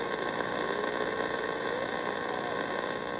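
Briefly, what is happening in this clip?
Marc Pathfinder NR-52F1 multiband receiver tuned to long wave, its speaker giving steady static and buzzing interference, with faint whistles sliding up and down as the tuning knob is turned. The weak 257 kHz beacon being searched for does not come through.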